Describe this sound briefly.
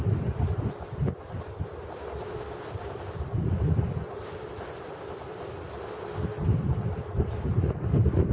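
Wind buffeting the microphone in gusts, a rough low rumble.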